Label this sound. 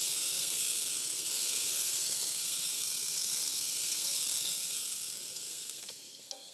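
sizzling food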